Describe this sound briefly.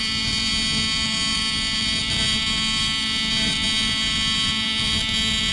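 TIG welding arc on the aluminium intercooler and plenum adapter, a steady buzz with many overtones that holds unbroken.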